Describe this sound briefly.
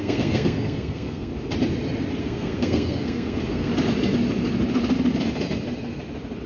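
Freight train cars rolling past, the wheels clicking over rail joints in an uneven rhythm over a steady rumble.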